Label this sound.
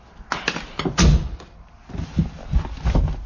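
car seat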